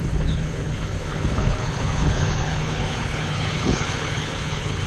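An engine droning steadily at a constant pitch.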